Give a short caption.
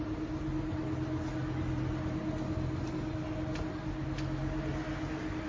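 Steady motor hum over a constant low rumble and hiss.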